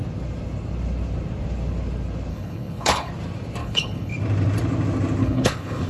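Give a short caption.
A punch press cutting hinge slots in a sheet-steel door frame.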